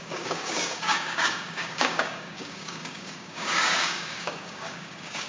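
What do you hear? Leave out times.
Cardboard and plastic packaging rustling and scraping as a boxed cookware set is unpacked by hand, in short bursts with a few light knocks.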